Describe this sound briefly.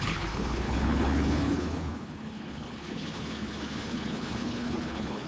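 Automated side-loading garbage truck emptying a cart: the diesel engine revs up as the hydraulic arm works, with clanks and knocks of the cart and arm.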